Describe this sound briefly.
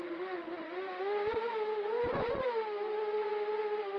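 Brushless motors and propellers of a 250-size racing quadcopter whining, heard from its onboard camera.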